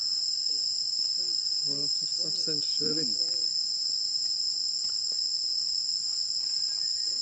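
Loud, steady, high-pitched drone of a chorus of insects, with a fainter, higher tone running above the main one.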